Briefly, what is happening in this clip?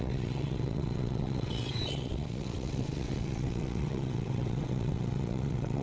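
Motorbike engine running steadily while riding along a road, with heavy wind rushing over the microphone.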